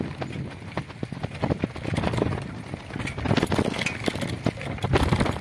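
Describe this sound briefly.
Bicycle ridden over a rough dirt track: tyres on grit and the frame rattling in dense, irregular knocks over the bumps.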